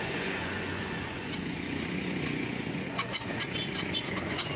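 Steady engine-like drone, with a run of sharp metallic clicks and rattles in the second half from the gears and chain of a hand-cranked sheet metal rolling machine as it turns.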